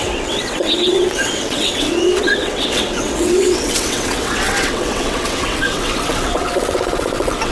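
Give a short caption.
Ring-tailed lemurs calling over high bird chirps.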